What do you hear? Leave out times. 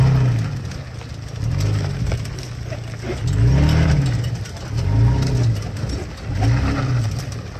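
Pickup truck engine pulling slowly over a rutted dirt trail.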